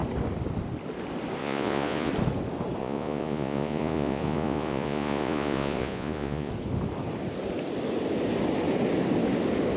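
Ocean surf breaking and foamy wash rushing through the shallows, swelling louder with each incoming wave, with wind buffeting the microphone.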